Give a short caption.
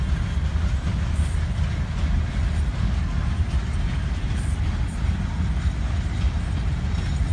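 Freight train of boxcars rolling past, a steady low rumble of wheels on rails.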